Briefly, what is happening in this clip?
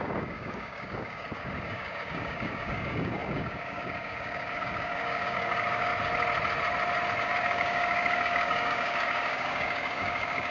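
Diesel engine of a 2010 Peterbilt 387 semi tractor idling steadily.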